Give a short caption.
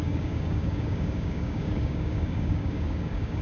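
A car driving along: the steady low rumble of engine and tyre noise, heard from inside the cabin.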